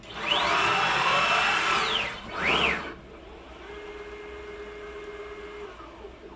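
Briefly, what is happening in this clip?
CNC router's stepper motors whining through rapid axis moves.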